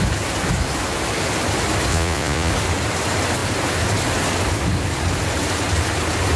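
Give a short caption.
Heavy rain falling steadily, with a stream of runoff pouring off the edge of a tarpaulin and splashing on the ground.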